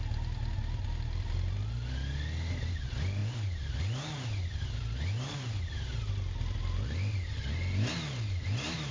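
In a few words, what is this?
motorcycle engine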